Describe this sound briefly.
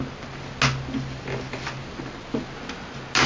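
Plastic snap clips of a mobile phone's housing clicking loose as a plastic opening tool pries the frame off.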